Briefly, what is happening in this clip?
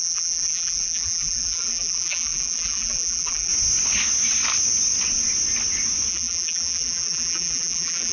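Steady, high-pitched shrilling of insects in chorus, with a few scattered footsteps on dry dirt and leaf litter.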